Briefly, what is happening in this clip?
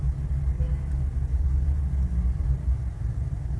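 Steady low background rumble, with a few faint light clicks from fingers handling the tiny battery and tape.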